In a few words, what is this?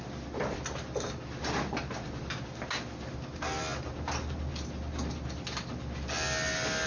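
hair clippers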